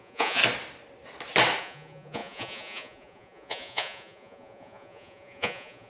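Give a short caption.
Black plastic meal-prep containers and kitchen tongs clattering on a stone countertop as food is dished out: a string of sharp knocks and clicks.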